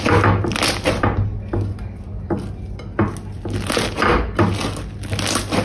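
Slime being worked by hand, giving bursts of sticky crackles and pops in several irregular clusters.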